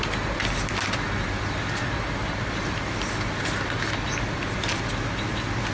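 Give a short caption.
Steady low rumble of street traffic.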